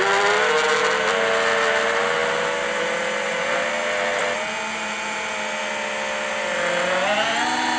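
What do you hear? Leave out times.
Brushless electric motor and propeller of an FPV model aircraft in flight, heard from on board: a steady buzzing whine whose pitch steps up and down with the throttle, swooping sharply a couple of times, over a rush of air.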